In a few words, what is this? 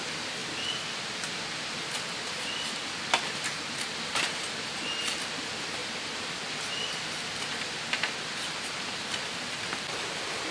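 bamboo splitting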